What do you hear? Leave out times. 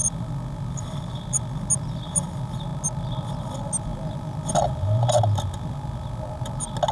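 Blue tit moving about inside a wooden nest box, with scattered sharp taps and scratches over a steady low hum.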